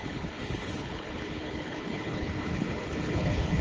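A steady mechanical hum with a faint high whine over an uneven low rumble.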